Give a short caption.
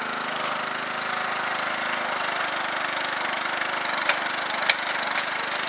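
1991 Murray 12 hp lawn tractor engine idling steadily.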